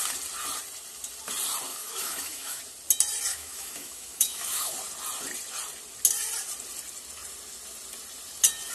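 Metal spatula stirring spiced mutton pieces in a metal kadai as they fry down in their masala, with a faint sizzle. There are soft swishes of stirring and a few sharp clinks of the spatula against the pan.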